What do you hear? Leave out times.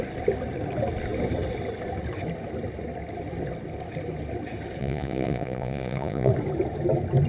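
Underwater recording of scuba exhaust bubbles gurgling and crackling.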